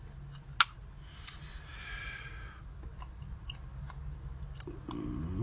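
Sharp plastic clicks and handling noise as a capacitor's leads are fitted into the ZIF socket of a small LCD component tester, the loudest click a little under a second in. A brief hummed voice sound near the end.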